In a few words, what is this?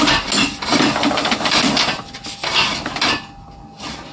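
sewer camera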